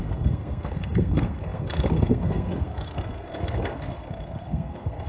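Bicycle bell rung once at the very start, ringing briefly, followed by the uneven low rumble of the bicycle riding along the street.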